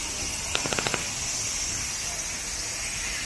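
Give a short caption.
Cicadas buzzing steadily, a high continuous hiss.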